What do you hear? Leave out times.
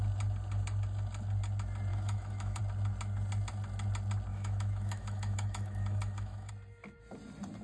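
Metal lathe running with an off-centre bronze pump casting in its four-jaw chuck: a steady motor hum with a fast ticking.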